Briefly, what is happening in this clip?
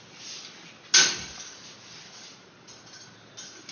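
Duvet and bedding rustling in a few short bursts as someone stirs in bed.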